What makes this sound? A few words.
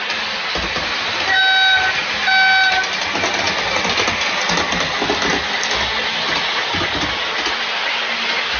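model locomotive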